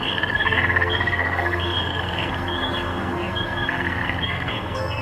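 Chorus of animal calls at the water's edge: many short, high chirps repeating throughout, with drawn-out rattling trills lasting about a second each. A low steady hum joins underneath from about a second in.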